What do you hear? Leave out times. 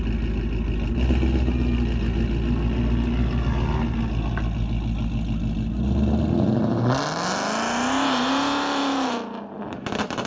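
Ford Mustang idling with a steady deep engine note.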